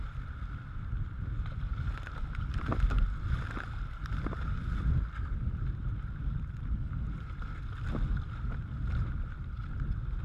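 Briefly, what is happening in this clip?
Kayak paddled down a riffly river: a steady rush of moving water and wind buffeting on a deck-mounted camera's microphone, with paddle strokes splashing.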